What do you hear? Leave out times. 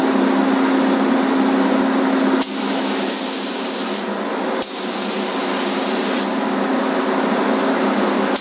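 Gravity-feed paint spray gun hissing in bursts as the trigger is pulled: two longer passes.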